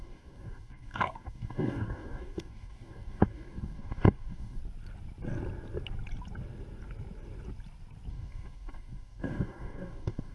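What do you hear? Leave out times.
Muffled seawater sloshing and gurgling, heard from a camera held just under the surface.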